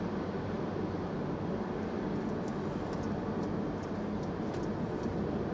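Steady road noise of a car driving on the interstate: tyre and wind rush over a low engine hum, even throughout.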